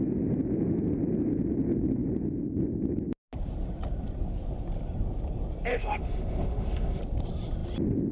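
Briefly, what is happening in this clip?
Steady, muffled wind noise on the microphone of a camera aboard a boat.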